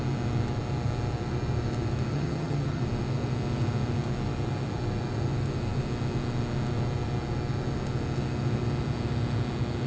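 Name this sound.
TIG welder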